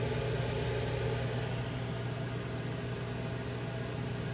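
Steady mechanical hum with a constant low drone from a CO2 laser engraver's fans and pumps, running on while the laser itself is idle after finishing a job.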